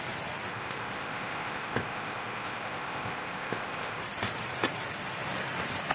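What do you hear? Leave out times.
Sharp snaps and cracks of dry bamboo stems and leaf sheaths being broken by hand, over a steady hiss.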